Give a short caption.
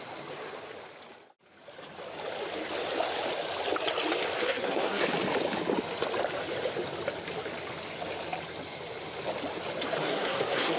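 Moving water splashing and lapping in an uneven wash.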